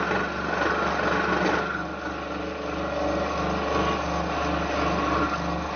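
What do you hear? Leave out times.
Scroll saw running, its fine reciprocating blade cutting a curve through a thick wooden board, with a steady motor hum under the rasp of the cut. The cutting noise eases and returns a few times as the piece is fed and turned.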